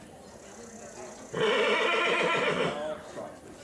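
A horse whinnying once, loudly, about one and a half seconds in, a call of about a second and a half with a trembling pitch.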